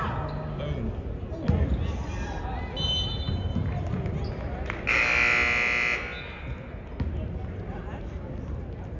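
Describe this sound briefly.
Basketball arena sounds.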